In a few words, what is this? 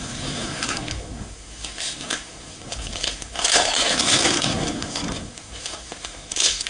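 card pack wrapper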